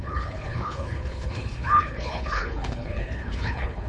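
Children's voices: short, high-pitched calls and shouts that bend up and down in pitch, the loudest about two seconds in, over a steady low rumble.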